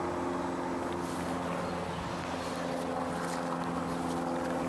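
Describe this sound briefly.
Steady engine drone.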